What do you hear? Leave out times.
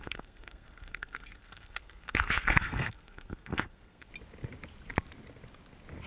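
Blizzard wind buffeting the camera microphone.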